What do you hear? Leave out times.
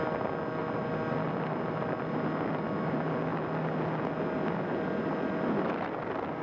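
An FPV Raptor model plane's electric motor and propeller running in flight, a steady whine over the rush of wind across the onboard camera's microphone.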